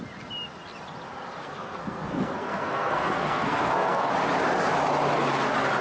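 A car passing on the road: its tyre and engine noise builds steadily for several seconds and peaks near the end.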